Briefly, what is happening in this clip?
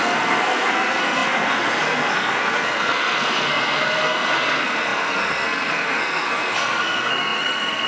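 Kawasaki R160B subway train with Siemens propulsion accelerating away.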